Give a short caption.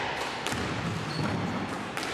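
Squash rally: the ball cracking off rackets and thudding against the court walls in a run of sharp knocks, with two short shoe squeaks on the court floor.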